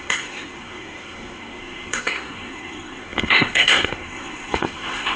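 Kitchen utensils knocking and clinking against a metal frying pan while thick urad dal dough is stirred with a wooden spatula: a couple of single knocks, then a quick cluster of ringing clinks about three and a half seconds in, and one more near the end.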